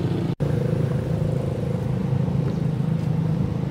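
A steady low motor hum with a faint, slightly wavering whine above it. The sound cuts out completely for a split second about half a second in.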